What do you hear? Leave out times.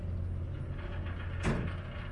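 Vaporetto water bus's engine running with a steady low hum.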